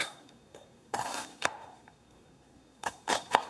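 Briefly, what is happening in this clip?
A chef's knife cutting through a whole onion and striking the cutting board: irregular sharp chops, some in quick pairs or clusters, with pauses between them, over a faint steady hum.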